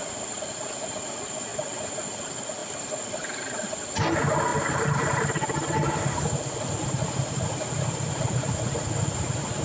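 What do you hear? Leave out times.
Slurry from the gold-processing tumbler drums rushing out through a pipe into cloth sacks in a settling pit, a steady hissing flow.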